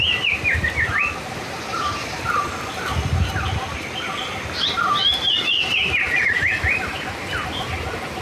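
Songbird singing: a quick run of high chirps and whistled notes at the start, and a second, similar run about four and a half seconds in.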